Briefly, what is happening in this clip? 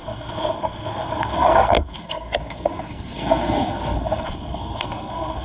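Shuffling and rustling of clothing and shoes with handling noise as sneakers are put on.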